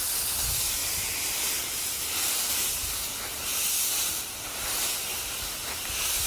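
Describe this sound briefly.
Dry autumn leaves rustling and crackling in repeated bursts as a dog burrows through a deep leaf pile, with wind rumbling on the microphone.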